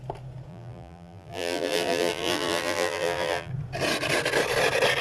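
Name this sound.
frost scraping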